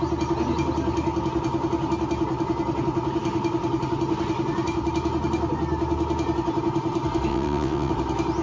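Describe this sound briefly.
A small engine running steadily at idle, its pitch holding level with an even rapid pulse.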